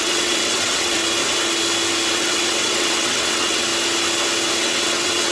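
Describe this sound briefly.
Food processor motor running loudly and steadily, with a constant hum and a higher whine, as it grinds a thick chickpea falafel mixture with no water added.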